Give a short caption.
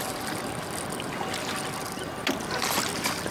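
Water splashing and lapping around a small fishing boat.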